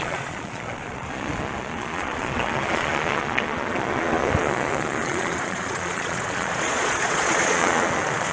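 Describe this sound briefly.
Small sea waves washing over rocks and sand at the shoreline, the wash swelling and easing.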